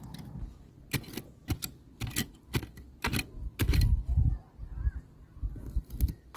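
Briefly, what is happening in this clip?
Hand digging for a wild tuber with a hoe in dry soil and dead grass: scattered crackling and tearing of dry stems and roots, and soil being scraped and pulled by hand. There are a few sharp knocks of the hoe.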